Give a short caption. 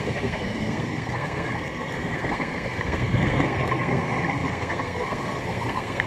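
Underwater ambience on a scuba dive: a steady hiss and crackle, with a few louder rushes of scuba divers' exhaled bubbles.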